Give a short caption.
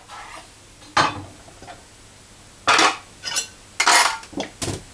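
Chef's knife chopping spring onion on a wooden cutting board.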